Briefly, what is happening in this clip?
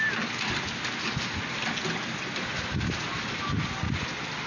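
Small clicks and dull knocks of hands and a screwdriver working on microwave oven wiring, over a steady hiss.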